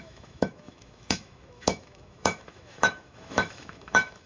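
Hand hammer striking a small steel block in a steady rhythm, eight blows at about two a second, each with a short metallic ring.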